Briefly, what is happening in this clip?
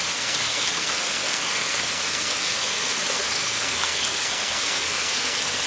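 Rushing mountain valley stream.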